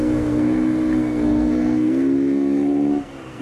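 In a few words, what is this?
motorcycle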